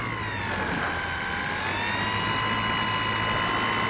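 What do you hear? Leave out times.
Motor and propeller of an FPV model plane in flight, heard from its onboard camera: a steady high whine over a rush of air.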